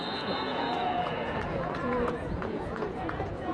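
A referee's whistle blows one long blast that ends the play and stops about a second in, under many voices shouting and calling across the field. A few sharp clicks come near the end.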